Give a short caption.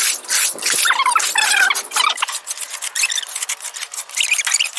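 Long-handled floor broom scraping across wet concrete in quick, repeated strokes, pushing standing water off a flat roof slab.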